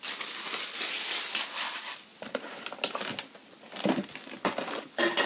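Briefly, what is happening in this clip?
Packaging being handled and opened, a cardboard box and clear plastic wrapping: irregular rustling and crinkling that comes in several bursts.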